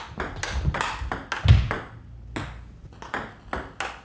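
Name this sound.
table tennis ball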